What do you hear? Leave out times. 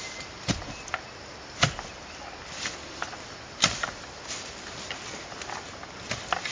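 Irregular sharp knocks and scuffs of manual work with soil and manure, about a dozen spread unevenly.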